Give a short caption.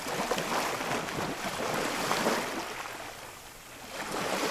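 Sea waves breaking and washing onto the shore.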